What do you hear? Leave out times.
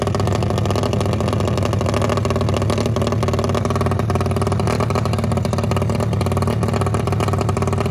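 Rusi TC motorcycle with its engine enlarged to 200cc, its air-cooled single-cylinder engine idling steadily through an aftermarket AUN exhaust, freshly kick-started.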